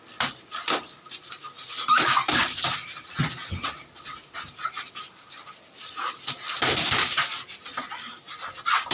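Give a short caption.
Scattered sharp slaps and thumps of kicks hitting a handheld kick paddle, with feet landing on foam floor mats.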